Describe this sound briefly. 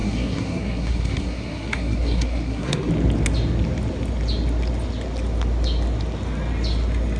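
Cats chewing fish, with scattered sharp clicks and crunches over a steady low rumble.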